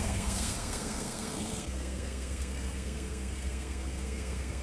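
Ferry boat's engine running with a steady low drone, heard on board as the boat crosses the river. The sound shifts about two seconds in, the hiss on top dropping away and the drone becoming steadier.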